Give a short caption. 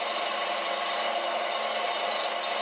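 Radio-controlled Volvo L250G wheel loader model running with a steady mechanical whir from its motors.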